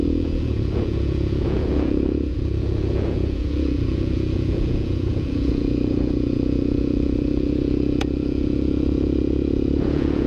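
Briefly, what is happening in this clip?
Motorcycle engine running steadily at cruising speed, recorded from a camera mounted on the bike. A few brief knocks and rattles come from bumps on the dirt road.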